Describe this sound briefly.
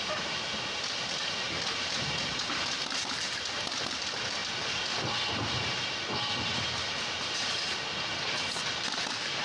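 Steady noise of mattress-factory machinery, with a handheld pneumatic stapler firing repeated sharp clicks as the fabric cover is fastened to the mattress.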